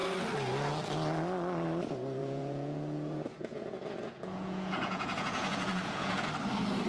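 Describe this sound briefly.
Subaru Impreza rally cars' flat-four engines revving hard, with pitch climbing and dropping through gear changes, and tyres squealing as the cars slide through corners. The sound changes abruptly several times as one pass cuts to the next.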